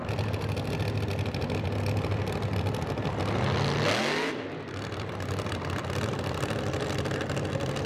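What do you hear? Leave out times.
Supercharged funny car engine idling.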